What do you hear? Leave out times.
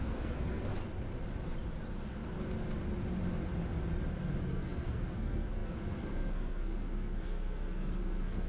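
City bus engine and road noise heard from inside the moving bus: a steady low drone whose engine note rises and falls a few times as the bus speeds up and slows.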